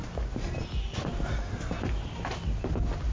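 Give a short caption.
Footsteps of a person walking, heard as a string of irregular light knocks and clicks over a low rumble.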